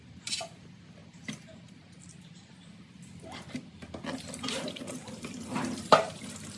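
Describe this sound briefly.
Water splashing and running in a plastic basin as a fish is rinsed and rubbed clean by hand, with louder splashes now and then.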